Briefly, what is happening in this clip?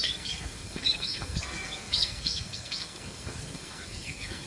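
Small birds calling in bare winter trees.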